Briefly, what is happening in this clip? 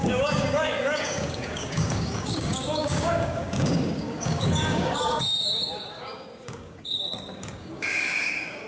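Basketball dribbling on a gym floor during a game, with many short knocks, over indistinct voices of players and spectators. The sound echoes in a large gym.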